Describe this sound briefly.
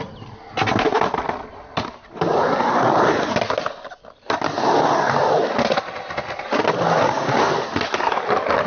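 Skateboard rolling and carving through a concrete bowl in several runs. The wheels' rolling noise rises and falls, broken by sharp clacks of the board.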